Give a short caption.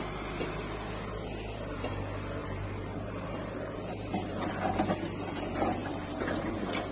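Demolition work: a heavy machine's engine running steadily.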